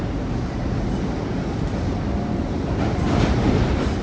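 Running noise of an Amtrak Capitol Corridor train heard inside the passenger car: a steady rumble of wheels on rail with a hiss over it, swelling louder about three seconds in as something passes close by the window.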